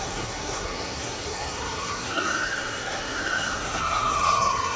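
A police boat's siren wailing. It starts about one and a half seconds in, rises slowly in pitch, then falls slowly over several seconds before starting to rise again. Underneath is a steady low rush of boat engine and water noise.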